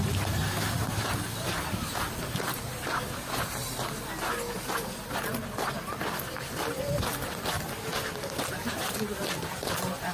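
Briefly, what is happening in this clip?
Footsteps on a gravel path, a steady run of short steps, with faint voices of other walkers in the background now and then.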